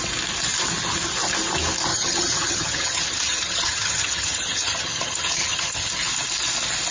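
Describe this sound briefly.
Breadcrumb-coated pork cutlet frying in a shallow pan of oil.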